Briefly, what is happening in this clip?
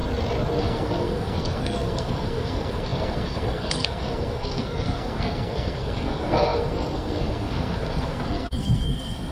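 Bicycle ride on a paved path: a steady low rumble of wind and tyre noise.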